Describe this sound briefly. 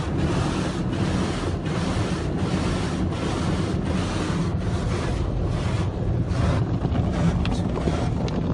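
Rotating cloth brushes and water spray of an Autec car wash scrubbing over the car, heard from inside the cabin.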